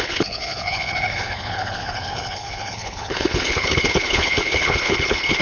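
Small electric RC trail truck driving slowly over gravel while towing a trailer: a dense rapid crackle of tires rolling over the stones, with a thin, steady motor whine. The crackle drops away about half a second in and returns halfway through.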